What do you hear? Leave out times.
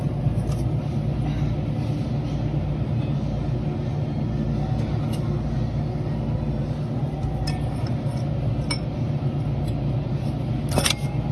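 Steady low mechanical rumble.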